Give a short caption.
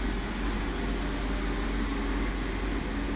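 Electric commuter train rolling past a station platform: a steady rumble with a constant hum.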